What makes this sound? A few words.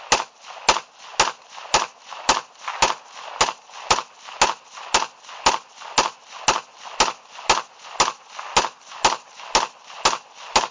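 rifle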